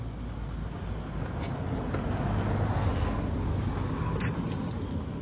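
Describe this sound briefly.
A vehicle passing on the street.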